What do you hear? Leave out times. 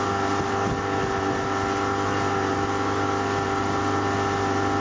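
Motorboat engine running steadily at speed while towing a tube, with rushing water and wind noise.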